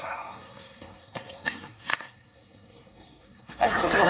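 Crickets trilling steadily in a high thin tone, with a few sharp scuffs of shoes on pavement. A much louder rush of noise starts just before the end.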